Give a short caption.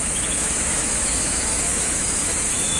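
A steady, high-pitched chorus of insects.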